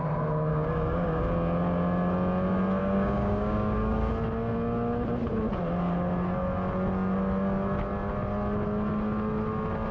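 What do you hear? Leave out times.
In-car sound of a Mazda MX-5 race car's four-cylinder engine running hard, its pitch climbing and dropping through several gear changes.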